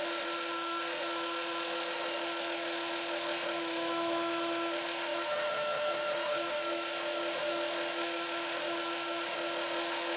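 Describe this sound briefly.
12-volt electric water pump running steadily on a battery charger's 40-amp setting, a steady hum, with the hiss of water spraying hard from a cone spray nozzle.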